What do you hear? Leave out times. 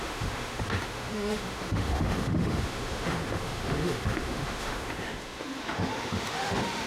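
Grizzly bear battering a Toter Bear Tough plastic wheeled trash cart: irregular hollow knocks, thumps and scrapes of plastic as the bear paws, pushes and rolls it, over the steady rush of a waterfall.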